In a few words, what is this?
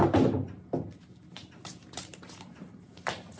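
wood knocks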